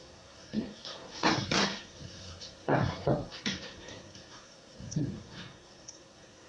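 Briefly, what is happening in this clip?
A few irregular knocks, thuds and scuffs of a person getting up from a wooden chair and moving about on a hard floor.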